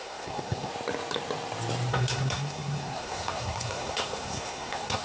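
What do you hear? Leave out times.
Metal spoon and spatula clinking and scraping against steel vessels while stirring masala in a steel kadhai.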